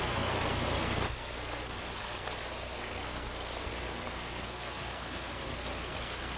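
Mountain stream water rushing over rocks as a steady wash of noise. About a second in it drops abruptly to a quieter, steady flow.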